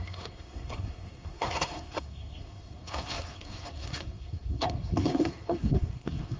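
Utensil sounds at a deep-frying stall: scattered knocks and clinks of a metal wire skimmer and steel pots, with a few short noisy bursts over faint sizzling of bhajis in hot oil.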